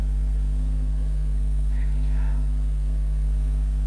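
Steady low electrical mains hum with a ladder of higher overtones, constant in level, with a brief faint sound about two seconds in.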